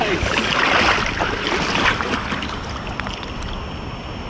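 Water splashing, strongest between about half a second and two seconds in, over a steady low rumble of wind on the microphone.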